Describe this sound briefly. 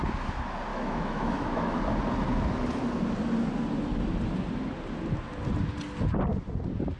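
Street traffic: car engines running and tyres passing along the road.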